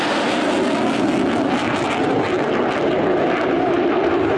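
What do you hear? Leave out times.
Loud, steady jet roar from an F-35A Lightning II's single F135 afterburning turbofan as the fighter pulls a hard, high-G turn.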